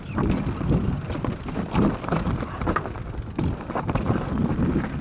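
Mountain bike descending a rocky trail: the bike rattles over loose stones with irregular clatters and knocks, over a low rumble of wind on the microphone.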